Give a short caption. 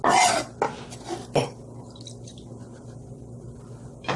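Kitchen knife finely chopping green chili peppers on a wooden cutting board.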